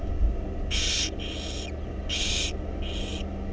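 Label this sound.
barn owl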